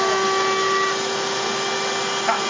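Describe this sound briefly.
Vacuum cleaner motor spinning down.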